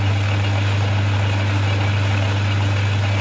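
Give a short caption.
Metal lathe running at a steady speed with a constant low hum, its chuck spinning a steel workpiece while a 9mm roller burnishing tool in the tailstock rolls the chamber to a mirror finish.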